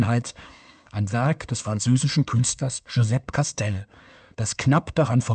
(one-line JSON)
{"title": "an der a 2 - lkw-parkplatz", "date": "2009-08-08 21:37:00", "description": "Produktion: Deutschlandradio Kultur/Norddeutscher Rundfunk 2009", "latitude": "52.22", "longitude": "11.05", "altitude": "182", "timezone": "Europe/Berlin"}